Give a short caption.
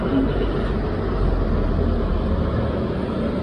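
Road traffic: a motor vehicle passing close by on a street.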